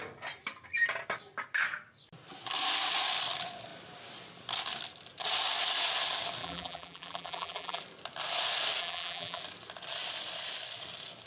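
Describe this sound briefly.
Wheat grain pouring from the hatch at the base of a metal grain bin into a plastic plate, as a dry rushing hiss in several separate runs with pauses between.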